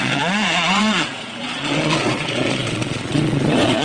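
KTM 125 two-stroke motocross bike engine revving up and down in quick blips as the rider works the throttle. It eases off briefly about a second in, then picks up again toward the end.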